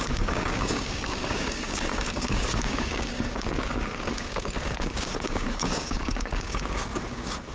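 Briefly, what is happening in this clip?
A 2021 Giant Reign Advanced Pro 29 full-suspension mountain bike ridden down a dirt singletrack: tyres rolling over dirt and roots, with many sharp knocks and rattles from the bike over bumps. Low wind rumble on a chest-mounted camera microphone runs underneath.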